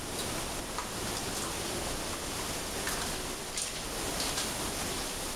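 Steady roar of Tunnel Falls, the waterfall on Eagle Creek's East Fork, heard from inside the rock tunnel cut behind it.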